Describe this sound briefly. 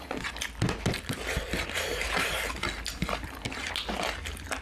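Close-up mouth sounds of two people eating snail and pork curry by hand: chewing, lip-smacking and slurping. Many sharp, irregular clicks and smacks come in quick succession, with heavy breathing between them.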